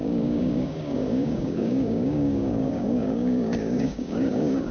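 Enduro motorcycle engine ridden down a rocky trail, its revs rising and falling continually with the throttle, with a few knocks from the bike.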